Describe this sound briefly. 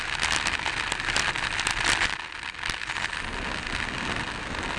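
Onboard sound from a 1/10-scale electric Xray T4 touring car running at speed: a loud, steady rush of wind and tyre noise on the microphone.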